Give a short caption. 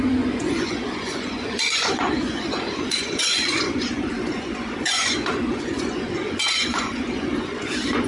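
Metal spatula clinking and scraping against a metal wok as cabbage and tofu are stir-fried, about ten sharp clinks at irregular intervals over a steady low hum.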